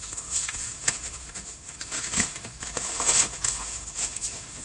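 Close-up eating sounds: chewing a bite of fried chicken, with small wet clicks and crackles, and the rustle of a paper food box as a hand reaches into it.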